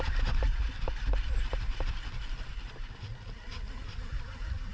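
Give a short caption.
Low rumble of wind and handling on a GoPro Hero 4's microphone during a fight with a bass.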